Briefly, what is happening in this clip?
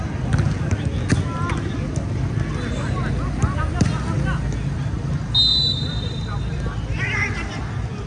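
Football match sound: players and onlookers calling and talking, with several sharp thuds of the ball being kicked.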